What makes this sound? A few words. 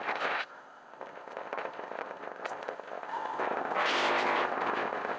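wind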